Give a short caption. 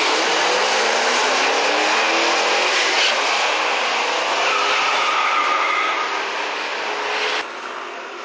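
Two drag cars launch and accelerate down the strip, their engines rising in pitch and running hard. After a break.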